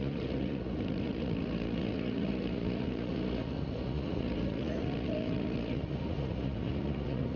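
Dirt bike engine running hard at speed, its pitch rising and dropping with the throttle and gear changes, over a constant rush of wind and riding noise on the helmet camera.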